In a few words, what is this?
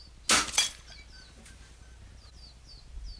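air rifle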